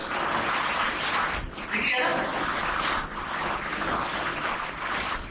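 Whiteboard duster wiping across a whiteboard in a series of rubbing strokes, with a short pitched sound a little over one and a half seconds in.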